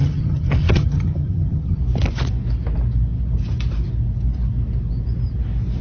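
A steady low hum with a few short rustles and clicks of objects being handled.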